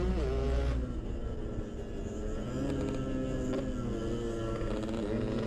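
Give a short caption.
Yamaha RX-King two-stroke single-cylinder motorcycle engine under way, revving up and dropping back repeatedly as it shifts gears and rolls off, with wind rushing past.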